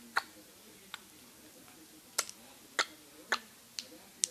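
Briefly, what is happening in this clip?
Plastic beads on a baby's rattle toy clacking as the baby shakes and waves it.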